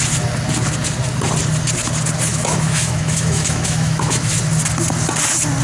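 Tennis rally: sharp pops of the ball off the rackets and its bounces on the court, with shoes scuffing the green clay surface. A brief scraping slide of feet on the clay comes near the end, over a steady low hum.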